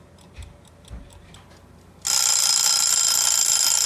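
Mechanical kitchen dial timer ticking fast and faintly, then its bell ringing loudly for about two seconds as it reaches zero, signalling that the baking time is up. The ringing cuts off abruptly.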